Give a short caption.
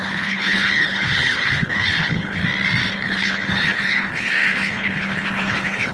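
A large flock of gulls calling all at once, many overlapping squawks, over a steady low hum.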